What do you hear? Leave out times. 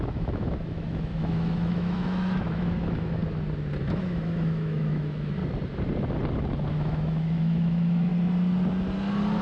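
2020 Honda Gold Wing's flat-six engine running on the move over wind noise, its pitch rising and falling with the throttle.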